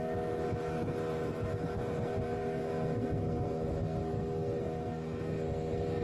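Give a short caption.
Outboard motor of a small river boat running steadily under way: a constant engine drone at one speed, with wind and water noise around it.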